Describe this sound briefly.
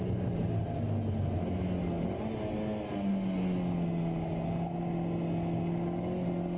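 Opel Speedster's naturally aspirated 2.2-litre four-cylinder, heard from inside the cabin under hard driving.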